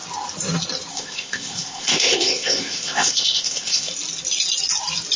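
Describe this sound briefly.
Gram-flour-battered bread slices frying in hot oil in a kadhai: faint sizzling and crackling.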